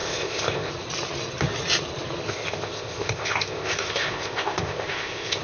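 Water boiling in a large stainless stockpot, a steady rumbling hiss. Light clicks and taps come every second or so as chopsticks push stiff dried noodles down against the pot.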